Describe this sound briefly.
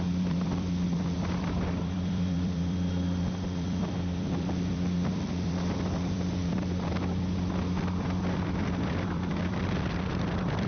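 Airboat's engine and propeller running at a steady, loud drone, with wind noise on the microphone.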